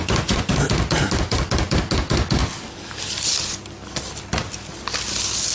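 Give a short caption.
Wire balloon whisk folding thick chocolate sponge batter in a stainless steel bowl.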